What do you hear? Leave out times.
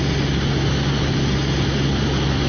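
A John Deere lawn tractor's engine, just started, running with its speed rising and falling.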